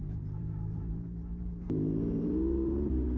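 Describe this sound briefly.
A 2000 Toyota MR2 Spyder's swapped twin-turbo 1MZ-FE V6 revving up and down repeatedly at low speed. The first part is heard from inside the cabin.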